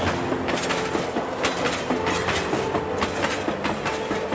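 Passenger train running along the line, its wheels clattering over the rail joints in quick, irregular clacks over a steady rumble, heard from a carriage doorway.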